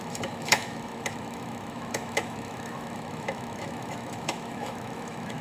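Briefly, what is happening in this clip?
Scattered sharp clicks and small metal taps from a screwdriver and loosened parts as a laptop's heat-pipe heatsink and cooling fan are unscrewed from the motherboard.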